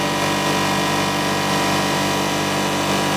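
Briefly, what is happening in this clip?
Blown film extrusion line running: a steady machine hum with several steady tones held throughout.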